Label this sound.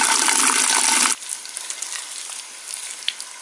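water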